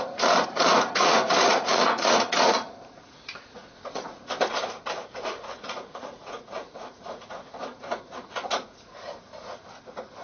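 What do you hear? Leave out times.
Knocks, clicks and clatter of a table saw's rip fence being set onto the saw table and fitted to its rail.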